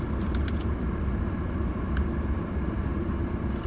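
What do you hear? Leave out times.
Paper bag crinkling and rustling in short spells of crackles as hands pick food out of it, over a steady low car hum.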